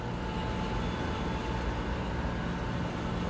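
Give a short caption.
Steady machinery drone in a plant room full of water piping: a low hum with a faint, steady high whine that does not change.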